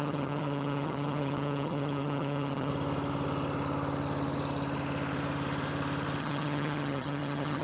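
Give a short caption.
Honda four-stroke lawn mower engine running steadily at a constant speed.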